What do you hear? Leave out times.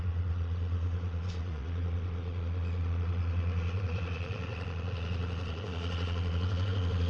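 ZCU-30 (GE U30C) diesel-electric locomotive's engine running with a deep steady hum and a whine that rises in pitch.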